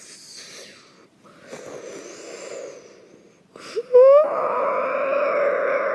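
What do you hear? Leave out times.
A person making dinosaur noises with their voice: a short rising-and-falling cry.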